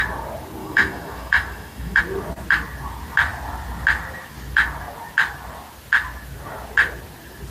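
A series of light ticks, about a dozen, roughly one every two-thirds of a second and slightly uneven, over a faint low hum.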